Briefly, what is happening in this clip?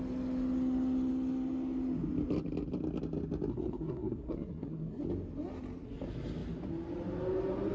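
Lamborghini supercar engines, among them an Aventador SV's V12, revving and accelerating on a freeway, heard from inside a car: the engine notes climb and drop repeatedly through the gears, with a few sharp cracks along the way.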